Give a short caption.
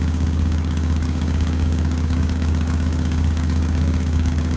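Harley-Davidson air-cooled V-twin motorcycle engine running steadily, its rear wheel driving a sheep shearer's grinding disc.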